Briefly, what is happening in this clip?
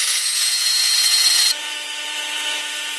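Metalworking on a small steel pocket clip.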